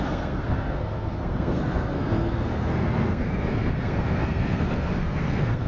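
Yamaha Fazer 250 motorcycle being ridden: a steady rush of wind over the camera microphone, with the single-cylinder engine running underneath.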